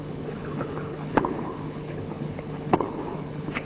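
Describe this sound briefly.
Tennis racket strikes on the ball in a hard-court baseline rally.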